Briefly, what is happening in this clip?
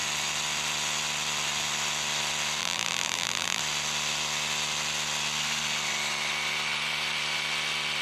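Battery power tool's electric motor running steadily at one constant pitch, with no hammering blows.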